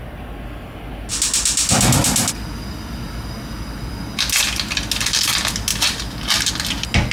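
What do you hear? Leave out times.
Kitchen utensil work: three bursts of rapid, even clicking strokes.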